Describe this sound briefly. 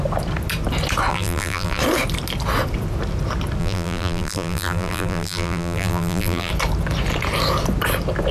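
Close-miked mouth sounds of eating braised pork by hand: biting, chewing and wet smacking, as a run of irregular sharp clicks over a faint steady hum.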